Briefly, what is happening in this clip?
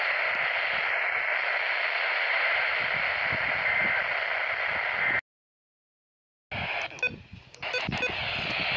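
Handheld Midland NOAA weather radio hissing with static on a weak signal that is barely coming through.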